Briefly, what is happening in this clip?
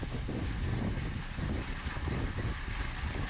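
Hay bale elevator running, its chain conveyor clattering steadily as small square bales of hay are fed onto it.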